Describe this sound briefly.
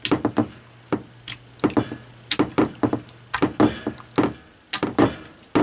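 A hand patting and rubbing seasoned raw chicken breast cutlets in a glass baking dish: a run of irregular short slaps, with light knocks against the glass.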